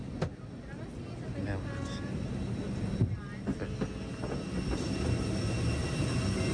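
Steady droning hum inside a parked airliner's cabin, slowly growing louder toward the open front door, with passengers' voices murmuring.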